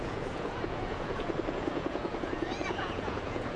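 Military helicopter rotors beating in flight, a rapid rhythmic thudding over a steady engine and rotor rush.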